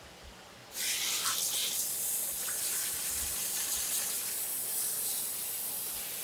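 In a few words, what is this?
running water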